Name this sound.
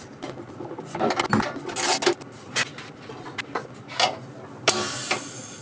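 air compressor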